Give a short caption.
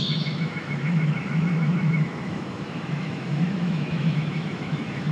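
Songbirds singing in spring hardwood woods.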